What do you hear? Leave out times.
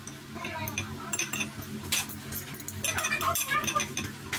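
A metal fork clinking and scraping against a plate while tossing cooked instant noodles, with scattered irregular clicks over a low steady hum.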